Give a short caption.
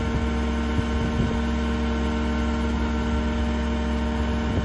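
Leach Sanicruiser rear-loader garbage truck running with its hydraulic lifter raising and tipping a steel dumpster into the hopper: a steady engine drone with several held tones.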